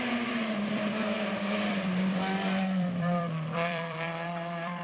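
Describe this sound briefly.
Small hatchback race car's engine at high revs as it passes close by on a hill-climb road.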